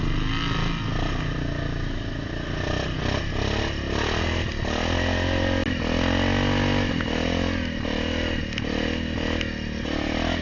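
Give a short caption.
ATV engine running through an aftermarket triple-tip exhaust, revving up and down again and again while riding over a rough, slushy trail, with clatter from the machine.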